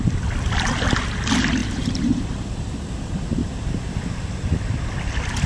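Small river waves lapping over pebbles at the water's edge, splashing in between a half and one and a half seconds in and again near the end. A steady low wind rumble on the microphone runs underneath.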